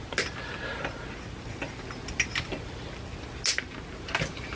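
Heavy-duty wire cutters snipping through cable ties and power-supply wires, several sharp snaps spaced out over the seconds, the loudest a little past halfway, with light rustle of the wire bundle being handled.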